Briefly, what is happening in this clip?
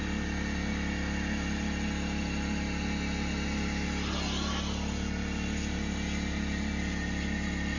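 Hot water upholstery extractor's vacuum motor running steadily as its clear upholstery tool is drawn across a cloth car seat, sucking up the rinse water, with a few soft swishes as the tool passes.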